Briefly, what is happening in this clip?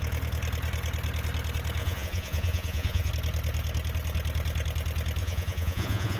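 John Deere 2120 tractor engine running steadily with an even pulsing beat.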